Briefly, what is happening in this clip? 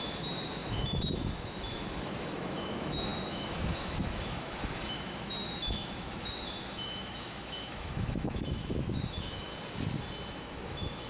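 Wind chimes tinkling: many short, high ringing notes at scattered moments.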